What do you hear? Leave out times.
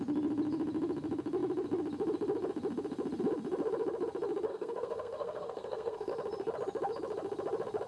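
Pedal-powered sound-art stationary bike making its noise as it is ridden.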